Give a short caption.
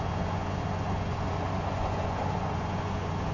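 Diamond DV20 Katana's Rotax 912 four-cylinder engine and propeller running steadily at low power, heard from inside the cockpit.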